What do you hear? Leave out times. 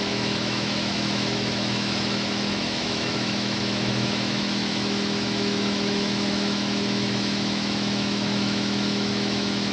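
Steady machine drone: a constant low hum with a hiss over it, unchanging throughout.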